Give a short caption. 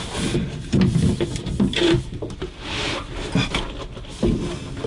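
Ratchet socket wrench clicking in irregular bursts, with knocks of metal tools, as nuts and hose-clamp screws are tightened on a boat's engine seacock fitting.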